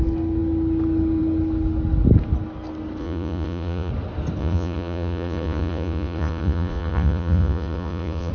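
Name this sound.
car tailgate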